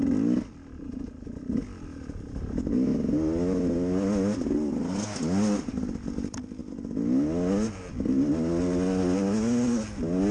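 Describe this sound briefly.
Gas Gas EC 300R two-stroke enduro motorcycle engine under way, revving up and easing off over and over. Its pitch climbs in repeated runs and drops back, with a few short throttle-off lulls, heard from the rider's helmet.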